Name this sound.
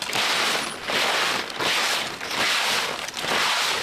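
broom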